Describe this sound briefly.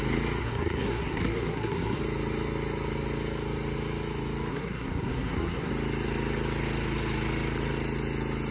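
AGT Industrial QH12 mini excavator's small engine running steadily while the machine works its boom and arm.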